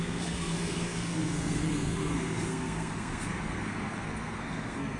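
Steady city traffic hum, with faint distant voices.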